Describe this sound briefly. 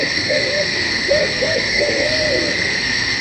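Night ambience: a steady, high insect drone from crickets.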